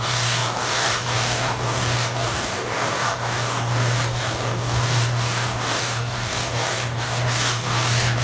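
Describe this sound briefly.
Hand block-sanding of grey primer on a pickup bed side: rapid, rhythmic back-and-forth strokes of sandpaper on a long sanding block.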